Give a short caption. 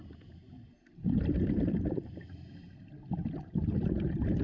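Scuba regulator breathing recorded underwater.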